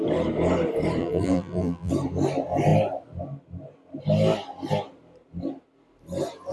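A lawn-care machine's small engine running just outside, heard through the walls of a thinly insulated new house, coming and going in uneven surges with brief lulls.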